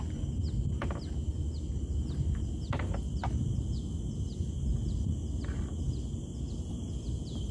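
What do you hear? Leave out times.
Outdoor insect drone holding steady high tones.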